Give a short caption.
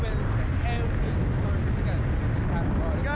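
Steady, loud wind rushing over the camera microphone during a descent under an open parachute.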